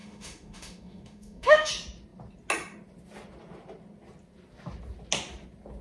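Dog giving two short barks about a second apart, a little under one and a half seconds in, then one more short, sharper sound near the end.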